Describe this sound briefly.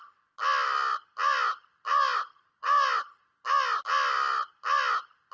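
Crow cawing.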